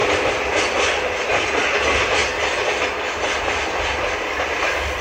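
Container freight train rolling away into the distance: a faint steady rumble of wheels on rail with light, irregular clicks over rail joints.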